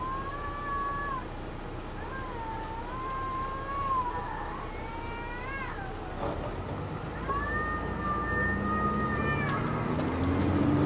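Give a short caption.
Inside a 2002 MCI D4000 coach.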